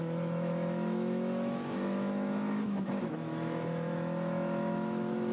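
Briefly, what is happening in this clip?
Lotus Elise engine heard from inside the cabin while being driven on track.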